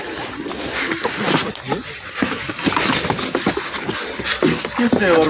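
Indistinct voices of several people talking at some distance, with scattered small knocks and rustles. A nearer voice starts speaking near the end.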